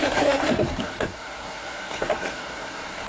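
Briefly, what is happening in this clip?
Metal spoon beating waffle batter in a mixing bowl, with fast, even scraping strokes.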